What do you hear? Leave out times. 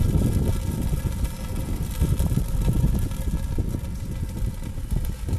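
Fire whirl spinning inside a metal drum: a steady low rumble of swirling flame, with a faint steady hum of higher tones over it.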